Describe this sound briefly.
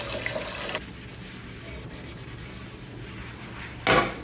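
Dishes being washed by hand in a steel sink.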